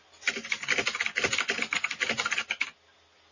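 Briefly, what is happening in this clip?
Fast touch-typing on a computer keyboard, a rapid stream of key clicks at roughly 85–89 words per minute.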